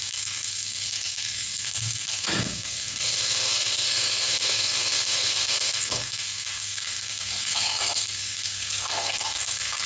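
Chopped garlic sizzling and crackling in hot oil in a metal frying pan, with a sharp knock about two and a half seconds in.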